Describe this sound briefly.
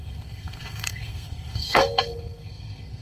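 Light handling clicks.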